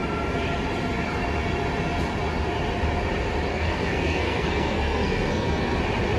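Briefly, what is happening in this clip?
An electric-hauled passenger train of PKP Intercity coaches rolls past and away on the rails.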